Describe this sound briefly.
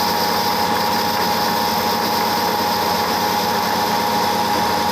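Lathe running steadily while a white plastic bush is drilled and turned.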